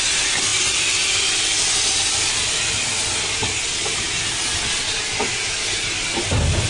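Electric thermal fogging machine hissing steadily as it blows out dense fog of a sanitizer, glycerin and water mix. A short low thump near the end.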